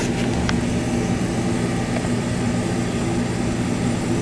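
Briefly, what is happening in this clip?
Steady electrical hum of commercial kitchen machinery.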